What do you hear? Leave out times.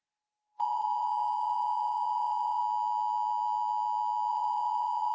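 Emergency Alert System tones.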